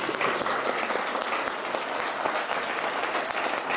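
Audience and cast applauding: many hands clapping at once in a steady, even wash.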